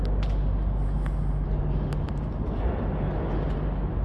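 Steady low background hum with a few faint, scattered clicks.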